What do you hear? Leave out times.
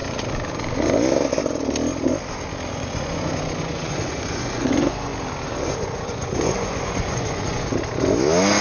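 Dirt bike engine running.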